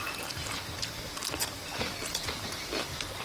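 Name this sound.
chewing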